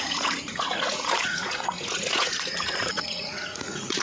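Water sloshing and trickling as raw duck pieces are washed by hand in a steel bowl, with irregular small splashes and one sharp knock near the end.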